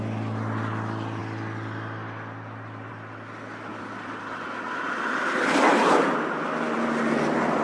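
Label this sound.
car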